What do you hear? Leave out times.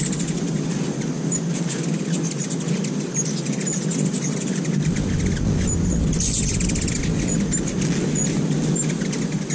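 Ruby-throated hummingbirds at feeders: short, high chittering chip calls scattered throughout, over a steady low hum.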